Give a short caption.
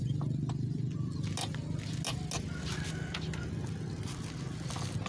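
A steady low motor hum.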